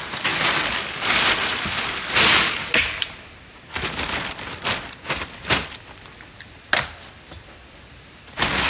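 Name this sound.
plastic tarp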